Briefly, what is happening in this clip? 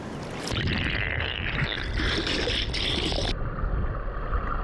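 Stream water heard through an action camera dunked under the surface.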